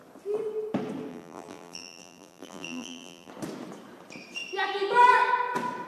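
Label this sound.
ball impacts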